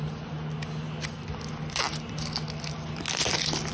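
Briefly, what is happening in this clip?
Flash-card packaging being handled and opened.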